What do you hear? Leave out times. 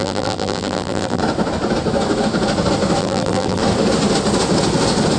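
Bulleid 'West Country'-class three-cylinder 4-6-2 steam locomotive No. 34007 Wadebridge approaching under steam with its train, growing steadily louder.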